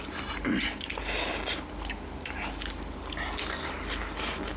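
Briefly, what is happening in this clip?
Two people eating by hand from steel plates: biting and chewing vegetable singju salad, rice and chicken legs, with many small crunching clicks throughout.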